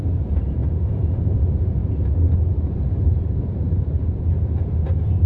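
Steady low road and wind rumble inside the cabin of a moving car.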